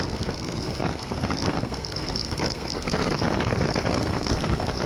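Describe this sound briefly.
Wind rushing over the microphone of a camera riding on a road bike at racing speed, mixed with tyre and road noise.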